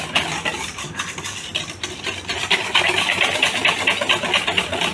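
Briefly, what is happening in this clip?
Wire balloon whisk beaten fast by hand through thin liquid cake batter in a stainless steel bowl, the wires clicking rapidly against the bowl's sides.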